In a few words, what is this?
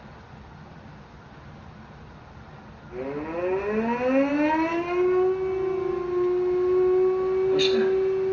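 siren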